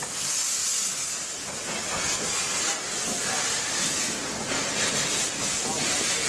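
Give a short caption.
GWR steam locomotive blowing off steam in a loud, steady hiss.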